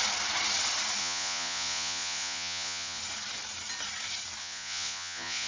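Boiling water poured into semolina roasting in hot ghee, setting off a loud hissing sizzle that starts all at once and slowly dies down as the ladle stirs.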